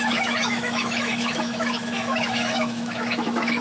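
Restaurant din: a busy jumble of short, high-pitched sounds over a steady low hum.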